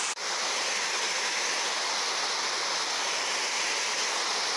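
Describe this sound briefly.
Small waterfall on a woodland stream running high with spring snowmelt: a steady, loud rush of white water cascading over rock ledges.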